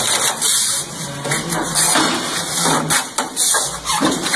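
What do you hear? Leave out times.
Workshop noise.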